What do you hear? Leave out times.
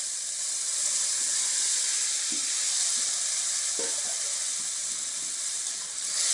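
Boiled bottle gourd greens and potatoes, with their cooking water, poured into hot mustard-oil spice paste in a kadai and sizzling hard, the sizzle slowly dying down.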